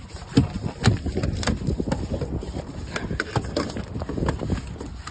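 Hammerhead shark thrashing on a fiberglass boat deck: irregular thumps and knocks as its body and tail slap the deck and the gear beside it, with wind rumble on the microphone.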